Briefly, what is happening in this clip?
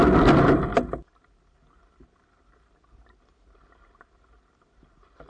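Kayak paddling on calm water: quiet paddle strokes and water sounds.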